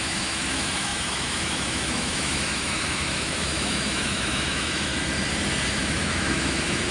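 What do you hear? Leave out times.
Steam locomotive venting steam in a loud, steady hiss.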